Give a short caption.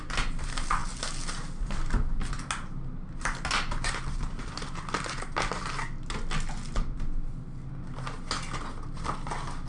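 A sealed box of trading cards being opened by hand: plastic wrap crinkling and tearing, and cardboard and packs rustling, in irregular spurts.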